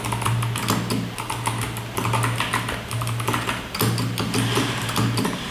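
Typing on a computer keyboard: quick, irregular keystrokes as code is entered.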